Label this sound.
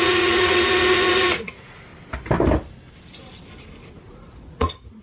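cordless drill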